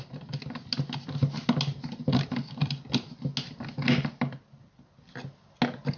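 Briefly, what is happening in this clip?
Screwdriver turning screws out of a Makita impact driver's plastic housing: rapid clicking and grinding in two runs.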